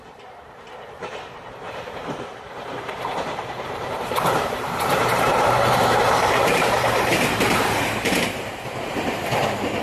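JR Kyushu 817 series electric train approaching and passing close by. It grows louder as it nears, with a rapid clatter of wheels over rail joints at its loudest just past the middle. The sound cuts off abruptly near the end.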